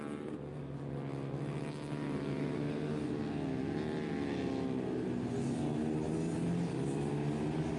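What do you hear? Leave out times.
Racing motorcycle engines revving hard through corners, pitch rising and falling with throttle and gear changes, with more than one bike heard at once at times.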